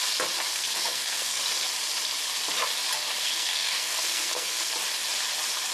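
Sliced kielbasa sizzling steadily in avocado oil in a wok as it browns and renders its fat, while a slotted spatula stirs and turns the pieces. A few short scrapes and taps of the spatula on the pan stand out from the hiss.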